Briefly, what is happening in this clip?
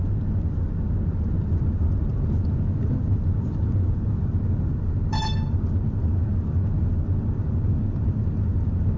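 Car driving on the road, a steady low rumble of engine and road noise.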